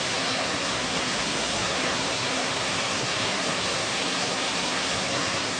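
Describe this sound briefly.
Sekinoo Falls, a broad waterfall of several strands, pouring into its plunge pool: a loud, steady, even rush of falling water.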